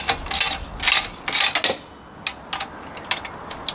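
Sharp metal clinks and scrapes as an exhaust pipe is fitted to a pit bike's engine: a quick run of clinks in the first two seconds, then a few fainter ones.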